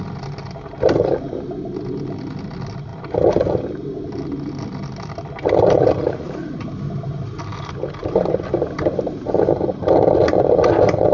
Haltern - Coffee machine
The lovely sound of stertorousness of the coffee machine in the morning.